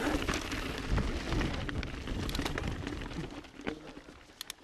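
YT Jeffsy 29 AL mountain bike rolling fast down a leaf-strewn dirt trail: tyre noise over dirt and leaves with sharp rattles and knocks, and wind rumbling on the microphone. The noise eases off after about three and a half seconds, leaving scattered clicks.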